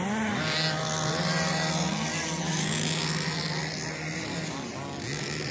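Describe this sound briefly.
Several radio-controlled 2WD off-road buggies racing, their motors whining up and down in pitch as they accelerate and brake around the track.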